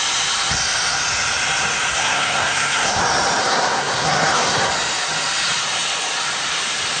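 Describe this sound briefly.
Plasma cutter cutting through the steel of a worn excavator dozer blade: a loud, steady hiss of the air-driven arc that starts abruptly and holds at one level.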